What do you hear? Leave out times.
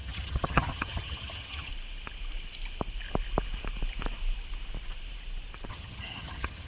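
Sea kayak paddle strokes: the blade dipping into calm salt water.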